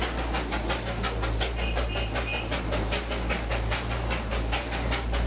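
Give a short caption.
Darjeeling Himalayan Railway steam train, hauled by a 0-4-0 saddle-tank locomotive, running and heard from aboard.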